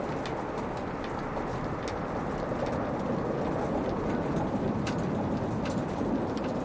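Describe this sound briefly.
Wood logs burning in a fireplace: a steady low rumble of flames with scattered sharp crackles and pops.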